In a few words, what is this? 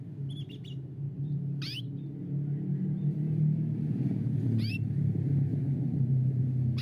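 canary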